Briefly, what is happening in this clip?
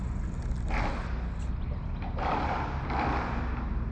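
Low, steady hum of a bass boat's motor.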